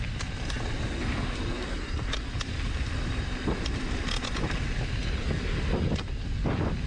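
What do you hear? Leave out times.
Wind rumbling on the microphone as a Trek Session downhill mountain bike rolls fast down a dirt and gravel trail, its knobby tyres hissing on the loose surface.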